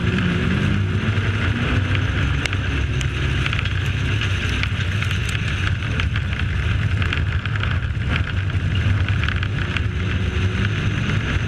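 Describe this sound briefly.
Race pickup truck's engine running hard on a dirt oval, the revs rising and falling as it drives through and out of the turns.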